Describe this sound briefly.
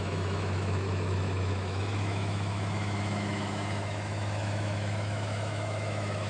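Farm tractor's diesel engine running steadily under load while pulling a sled, with an even, unchanging pitch.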